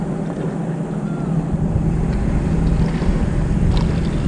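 Steady low engine hum, with a few faint clicks in the second half.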